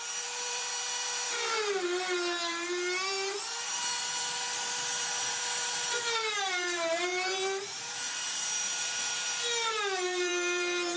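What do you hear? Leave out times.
A Dremel rotary tool runs with a steady whine while it cuts grooves into the wood. Its pitch sags each time the bit is pressed into the wood and climbs back as it eases off, several times over.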